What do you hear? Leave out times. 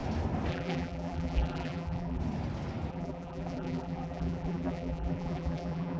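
V3A-93 EPC tram running along the track, heard from inside the passenger car: a loud, steady rumble of wheels on rails and running gear.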